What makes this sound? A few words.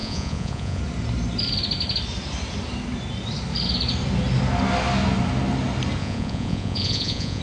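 bird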